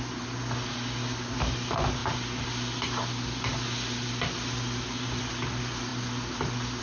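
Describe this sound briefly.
Wooden spoon stirring food sizzling in a stainless steel frying pan on a gas burner, with scattered clicks and knocks of the spoon against the pan.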